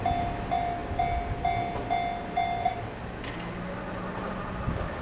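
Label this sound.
crossing bell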